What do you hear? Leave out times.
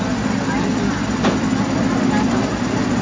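A vehicle engine idling steadily.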